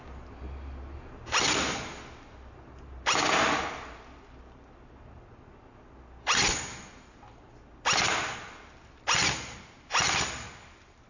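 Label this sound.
gel blaster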